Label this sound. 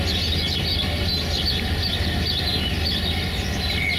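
birds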